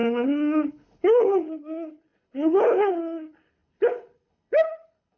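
A man wailing in exaggerated mock sobs. A held cry runs out about a second in, then two longer wails with falling pitch follow, then two short yelps.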